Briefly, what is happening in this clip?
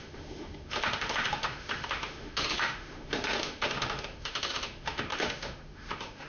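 Typing on a computer keyboard.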